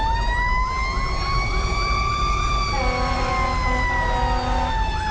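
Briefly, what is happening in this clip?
Siren of a 2010 Pierce Velocity fire engine sounding on the run, heard from inside the cab.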